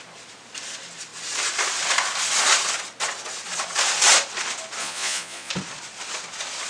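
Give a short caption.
Paper napkin rustling and crinkling as it is handled and unfolded.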